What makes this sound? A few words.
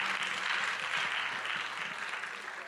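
applause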